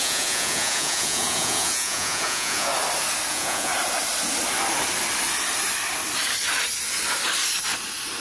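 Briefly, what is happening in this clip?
High-pressure washer wand spraying a steady jet of water onto a car's wheel and lower body panels, rinsing off the wash foam.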